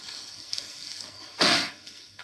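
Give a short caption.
Handling noise from the pressure transmitter being moved and a screwdriver set to its zero adjustment.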